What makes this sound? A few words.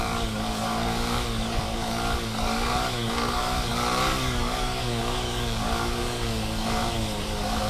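motorcycle engine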